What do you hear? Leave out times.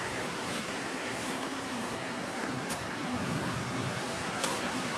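Steady, even rush of a nearby creek's flowing water.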